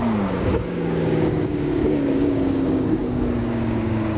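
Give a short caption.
A McLaren 650S's twin-turbocharged V8 accelerates past.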